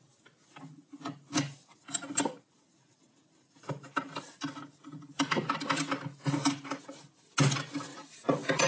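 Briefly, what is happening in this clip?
Metal hardware and a spanner being worked on a plywood table: a bolt on the roller-bearing blade guide bracket is tightened, with irregular clinks, rattles and knocks and several sharp clicks.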